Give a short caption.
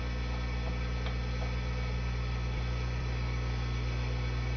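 Milling machine running unloaded: a steady motor and spindle hum while no cut is being made.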